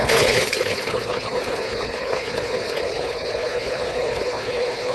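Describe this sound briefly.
A few faint clicks and knocks of handling.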